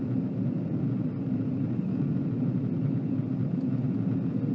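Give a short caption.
Steady cabin noise of an Airbus A330-200 in flight, heard from a window seat over the wing: a constant rush of engine and airflow noise, deep and even, with no changes.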